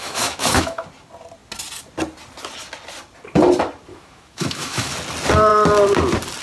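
Packaging being handled: knocks and scrapes of a cardboard box and its white insert board, with a sharp knock about three seconds in, the loudest. Then a clear plastic bag wrapped around the foot spa rustles as it is grabbed, with a short wordless voice sound over it near the end.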